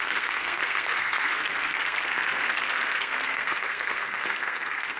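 Audience applause, a steady dense clapping from a conference hall crowd that fades out near the end.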